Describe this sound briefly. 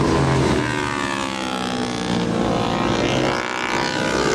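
Several motorcycles on a race circuit, engines revving and passing by, their pitches rising and falling and crossing one another.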